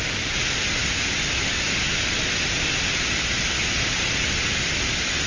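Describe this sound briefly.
Water cascading down a stepped stone fountain wall, splashing from ledge to ledge as a steady, even hiss.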